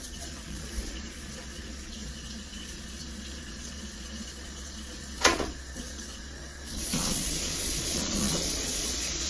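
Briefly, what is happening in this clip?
Kitchen faucet running into the sink while a spatula is washed by hand.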